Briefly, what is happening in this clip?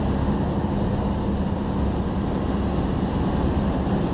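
Floatplane's engine and propeller running steadily, heard from inside the cabin.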